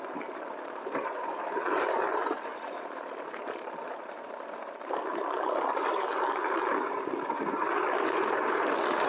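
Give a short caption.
Motorcycle engine running on the move.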